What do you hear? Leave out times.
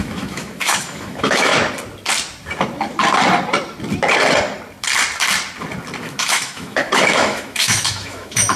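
A group of children playing a cup rhythm in unison: cups knocked and slapped on the wooden stage floor.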